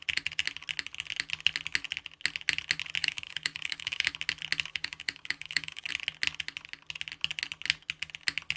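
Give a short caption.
Fast, continuous typing on a Kaze TKL custom mechanical keyboard: O-ring-mounted polycarbonate plate, lubed and filmed Ultraglide linear switches, PBT keycaps. The stream of keystrokes breaks off briefly a few times.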